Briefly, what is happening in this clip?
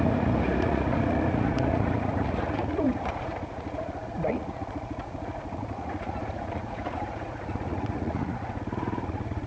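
Kawasaki KLX140G trail bike's small single-cylinder four-stroke engine running under way on a dirt trail.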